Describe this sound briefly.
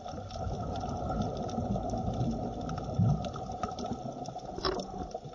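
Underwater sound of a scuba dive.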